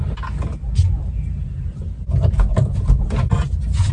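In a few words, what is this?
screwdriver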